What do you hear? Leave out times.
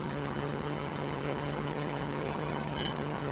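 Truck engine idling steadily.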